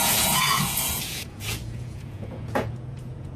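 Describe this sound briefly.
Hiss of air and coolant rushing through an Airlift cooling-system vacuum filler as its valve is opened, with coolant drawn up from the drain pan into the evacuated cooling system.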